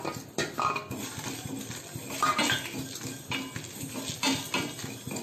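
Whole spices (black peppercorns, coriander seeds, fennel, cumin and dried red chillies) dropped into a dry stainless steel pan and stirred with a wooden spoon as they dry-roast: irregular knocks of the spoon on the steel over the scrape and rattle of the seeds.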